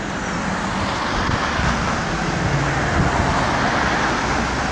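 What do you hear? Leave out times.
Street traffic noise.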